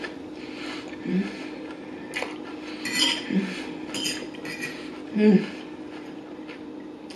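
Metal fork clinking and scraping against a plate as salad is picked up, in a few short taps. Three brief low hums from the eater, the loudest about three-quarters of the way through.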